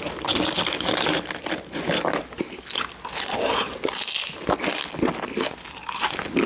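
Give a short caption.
Eating sounds.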